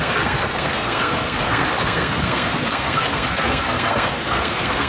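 Heavy rain mixed with hail: a dense, steady hiss of downpour scattered with many small sharp ticks of hailstones striking the paving and canvas.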